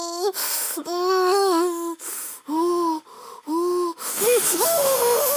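A person's voice making drawn-out moaning noises without words: a long held note, then gasping breaths and two short rising-and-falling moans about three seconds in.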